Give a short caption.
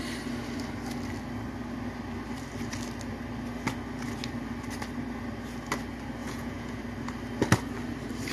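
Plastic Blu-ray cases being handled.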